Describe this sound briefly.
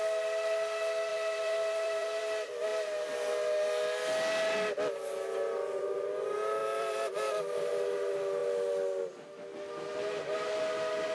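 Narrow-gauge steam locomotive working, its exhaust beating in a fast rhythm.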